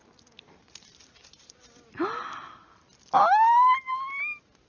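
Water splashing briefly from a plastic bottle over a gold nugget held in a palm, rinsing off the dirt, about two seconds in. Just after, a loud, high call rises quickly in pitch and holds for about a second.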